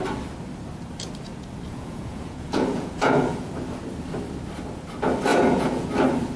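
A hand screwdriver driving a screw through a small metal switch bracket into a furnace's sheet-metal back panel. It gives a few short scraping clicks, in two clusters about two and a half seconds in and again about five and a half seconds in.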